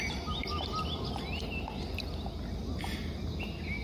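Birds chirping, with many short calls that rise and fall, over a steady low rumble; a few light ticks stand out among them.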